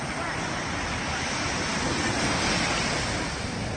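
Ocean surf breaking and washing on the shore, a steady rush that swells slightly about halfway through, with wind buffeting the microphone.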